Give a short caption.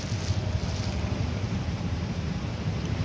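Wind buffeting the microphone over the low rumble of a motorcycle engine.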